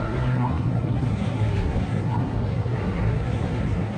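Wind on the microphone and small river waves washing onto a sandy shore, over a steady low hum. A thin whistled note is held in the first second and drops in pitch as it ends, and a shorter one comes about two seconds in.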